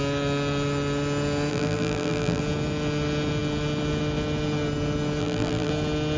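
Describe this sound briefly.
Small motorcycle engine running steadily at cruising speed, heard from the rider's seat over steady wind noise.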